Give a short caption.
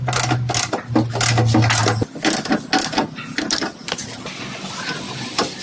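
Hand tools on the rear suspension and brake-drum hub of a home-made buggy: a socket ratchet wrench clicking and sharp metal clinks and knocks of tools and bolts at irregular intervals.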